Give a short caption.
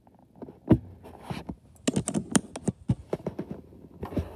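Handling noise on a phone's microphone: rustling and rubbing with an irregular string of knocks and clicks as the phone is carried and moved about with its lens covered.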